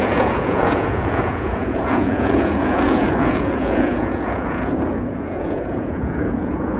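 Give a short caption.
Blue Angels F/A-18 Super Hornet jet flying past with a loud, steady rush of jet engine noise, its pitch slowly dropping as the jet draws away.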